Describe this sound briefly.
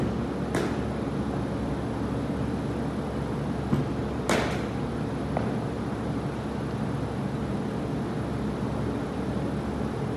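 Baseball batting practice.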